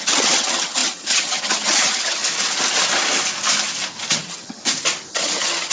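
Aluminum foil crinkling in irregular crackles as gloved hands fold it over a rack of ribs.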